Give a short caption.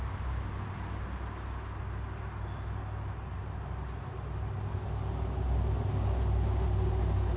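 Road traffic.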